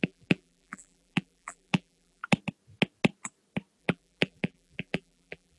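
Stylus tip tapping and clicking on a tablet's glass screen during handwriting: a faint, irregular run of short ticks, about three or four a second.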